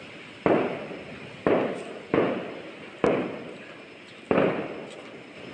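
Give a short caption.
Fireworks going off out of sight.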